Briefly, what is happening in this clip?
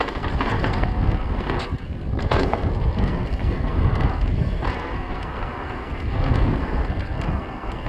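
Mountain bike ridden along a packed-dirt trail: steady tyre and wind noise on the microphone, broken by frequent sharp knocks and rattles as the bike goes over bumps.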